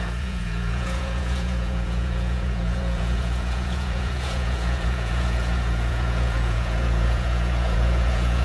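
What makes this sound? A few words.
diesel engine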